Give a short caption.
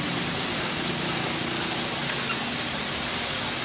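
Steam hissing and sizzling steadily off a heap of bean sprouts cooking on a hot teppanyaki griddle.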